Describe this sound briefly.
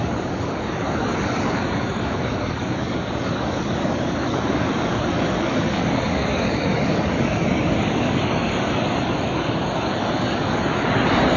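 Small ocean waves breaking and washing up over a sandy beach, a continuous surf wash that swells and eases as each wave comes in and draws back.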